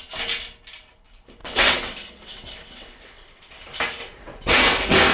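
Heavy steel plate being slid and set down on a steel workbench frame: several metal scrapes and clunks, the loudest near the end.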